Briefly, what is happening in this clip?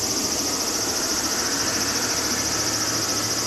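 Leonardo AW139 helicopter starting up on the ground: its twin turboshaft engines whine as the main rotor begins to turn.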